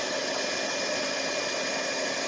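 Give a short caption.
Handheld hair dryer running steadily, blowing air into a frost-covered freezer compartment: a constant rush of air over a motor hum.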